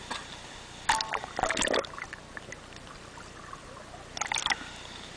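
River water splashing and sloshing around a camera held at the surface and dipped under, with short sharp splashes about a second in, again near two seconds, and once more near the end.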